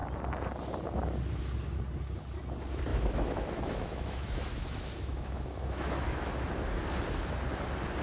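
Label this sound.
boat wake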